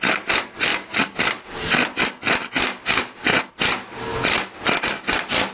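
Impact wrench on the Yamaha XS650's charging-rotor nut, fired in rapid short bursts about four times a second. It is tapping the nut tight to fully seat the new rotor on the crankshaft.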